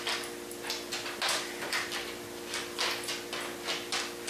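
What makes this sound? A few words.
needle felting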